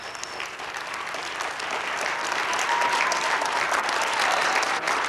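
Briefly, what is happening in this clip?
Audience applause in a school auditorium.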